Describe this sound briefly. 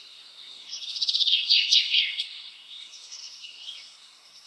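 A bird singing faintly.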